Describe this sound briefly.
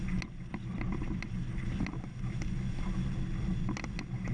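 Vehicle driving along a rough gravel dirt road: a steady low engine and tyre rumble with frequent small clicks and knocks from the stony surface.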